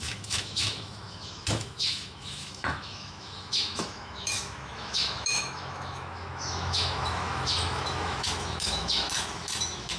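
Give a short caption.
Stone pestle pounding chili paste in a stone mortar.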